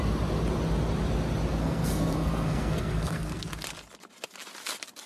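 Steady low rumble of a motor vehicle's engine and road noise, cutting off suddenly about three and a half seconds in. A few light clicks and rustles follow near the end.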